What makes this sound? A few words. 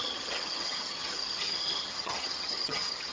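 wheelbarrow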